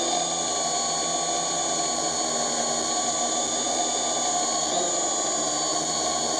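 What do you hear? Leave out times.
Drone motors and propellers heard from the camera carried on board: a steady multi-tone whine that shifts in pitch now and then as the drone manoeuvres.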